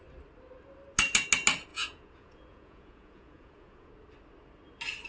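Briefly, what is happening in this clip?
A kitchen utensil scraping and knocking against a bowl as thick semolina batter is scooped out into a greased mould. Scattered scrapes and light clinks.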